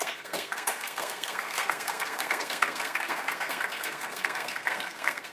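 Audience applauding: many hands clapping steadily for several seconds, then cutting off suddenly near the end.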